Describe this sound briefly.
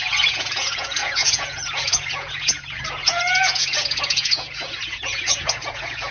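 A flock of caged lovebirds chattering: dense, rapid high chirps and squeaks.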